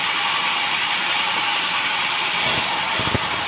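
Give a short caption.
Band sawmill headrig cutting through a bengkirai hardwood log as the log carriage travels.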